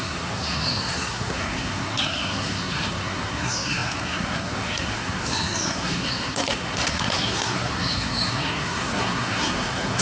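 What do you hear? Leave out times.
Birds chirping over a steady low outdoor rumble.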